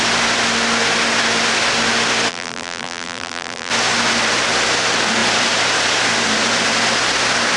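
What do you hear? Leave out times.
Milking-machine vacuum system running: a loud, steady hiss of rushing air, with a faint hum that comes and goes.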